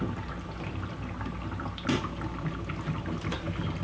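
Millennium M10 10-lpm oxygen concentrator running with a steady hum while its bubble humidifier bubbles, and a sharp click about two seconds in as the supply tubing is handled at the humidifier outlet.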